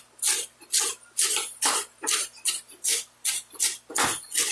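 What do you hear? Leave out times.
Chef's knife chopping green bell pepper on a wooden cutting board.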